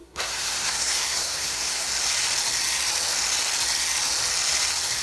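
Electric hand blender with a whisk attachment switched on about half a second in, its motor whirring steadily as the whisk whips a liquid in a tall beaker, then stopping at the end.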